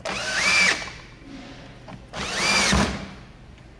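Cordless drill-driver running in two short bursts, each rising in pitch and then dropping as it stops, driving in the screws that hold a chainsaw's recoil starter cover. The second burst ends with a sharp knock.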